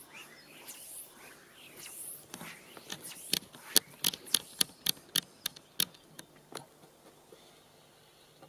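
Fly reel's click mechanism ticking as fly line is pulled off it for casting: a run of sharp, evenly spaced clicks, about three a second, lasting a few seconds and then stopping.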